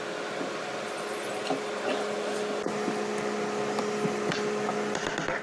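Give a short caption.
Bursts of quick, sharp knocks on wood as pieces of a glued pine frame are tapped into place.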